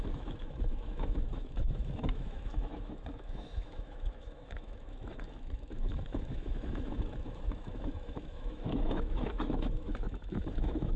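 Mountain bike riding a rough dirt trail: continuous tyre rumble with frequent sharp clacks and rattles from the bike, and wind rumbling on the microphone.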